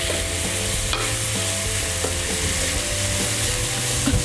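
Sliced cucumber and carrot sizzling in oil in a wok while a wooden spatula stirs them, a steady sizzle with a single sharp knock about a second in.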